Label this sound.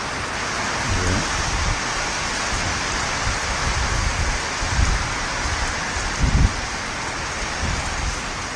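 rain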